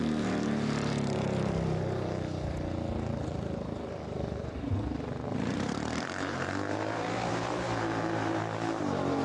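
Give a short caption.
Farm tractor engine running steadily at an even pitch while dragging the dirt track.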